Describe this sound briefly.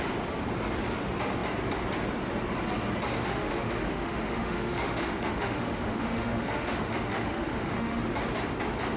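New York City subway train of R160-type cars pulling out of an underground station, with a steady rumble and repeated sharp wheel clicks over the rail joints.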